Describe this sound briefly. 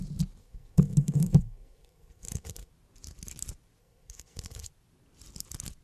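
Fingertips and nails scratching and tapping a sequin-covered ball held close to the microphone, making many short crackly clicks.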